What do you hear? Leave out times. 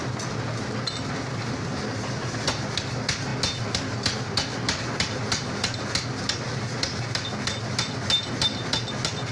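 Power hammer forging a red-hot steel spindle billet held in tongs.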